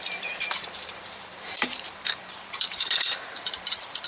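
Light metallic clicks and clinks as a steel brake hard line and a handheld tube bender are handled and the bender is fitted onto the line, with one sharper click about two seconds in and a quick flurry of clinks a little after three seconds.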